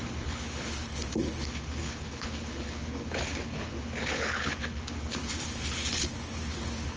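Small plastic zip-lock bags rustling and tumbled stones being handled, with a few sharp clicks, the loudest about a second in. A low steady hum runs underneath.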